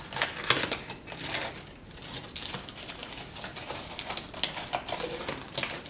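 Aluminium foil crinkling and crackling as a foil packet is pulled open by hand, in irregular clicks and rustles.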